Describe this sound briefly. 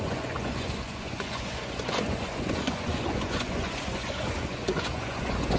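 Small surf waves washing up a sandy beach, with wind buffeting the microphone.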